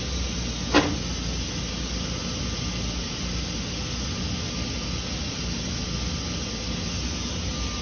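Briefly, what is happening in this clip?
Steady workshop background noise, an even hiss over a low hum from fans and machinery.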